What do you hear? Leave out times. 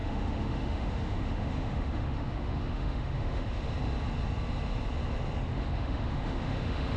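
Junak Vintage motorcycle being ridden, its engine running steadily under heavy wind noise.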